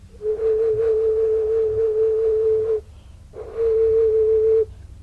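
Handmade clay whistle blown twice, each time giving one steady pure note at the same pitch with a little breath noise; the first note lasts about two and a half seconds, the second just over a second. The newly attached mouthpiece is being tested, and it sounds.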